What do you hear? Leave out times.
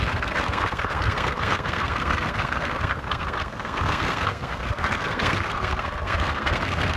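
Motorcycle on the move, heard from an onboard camera: a steady rush of engine and wind noise with a low, buffeting rumble.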